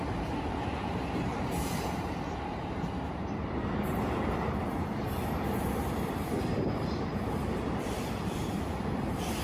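Electric commuter trains running through an underground station platform: first an orange-striped Musashino Line train, then a red-striped Keiyo Line train coming in from the tunnel. A steady, loud rail rumble carries on throughout, with high-pitched wheel squeal that comes and goes and grows stronger near the end.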